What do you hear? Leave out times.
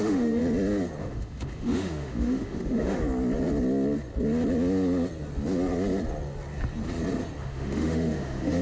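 Yamaha YZ250X two-stroke single-cylinder dirt bike engine revving hard and easing off again and again while being ridden.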